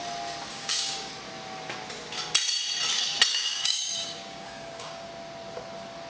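Aluminum plates knocking and clinking on a steel welding table as they are handled and set in place. There are a few sharp knocks, the loudest with a brief metallic ring about two and a half to three and a half seconds in, over a faint steady hum.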